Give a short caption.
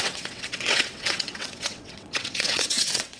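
A foil-wrapped 1996-97 Topps basketball card pack being torn open.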